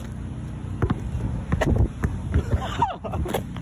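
Several sharp thumps at irregular intervals over a steady low hum, with a short voice sliding in pitch a little before three seconds in.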